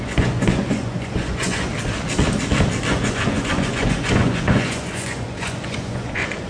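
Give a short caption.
Spline roller being run along a screen door frame's channel, pressing the rubber spline and screen mesh into the groove: a long run of scraping and crackling clicks.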